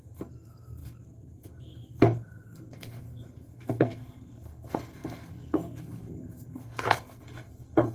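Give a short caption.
Soft wheat dough kneaded by hand in a plastic bowl on a wooden board.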